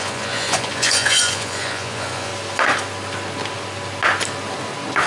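A few faint, sharp taps of a stainless-steel bench scraper coming down through a rope of pretzel dough onto a wooden tabletop as it is cut into pieces, the clearest two about three and four seconds in.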